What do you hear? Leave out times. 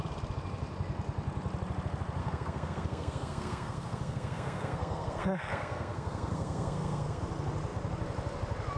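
Small motorcycle engine idling with a steady, fast low putter.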